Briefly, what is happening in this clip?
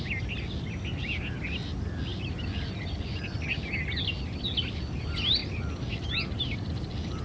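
Many small birds chirping at once: a dense, unbroken chatter of short high notes overlapping one another, over a steady low background rumble.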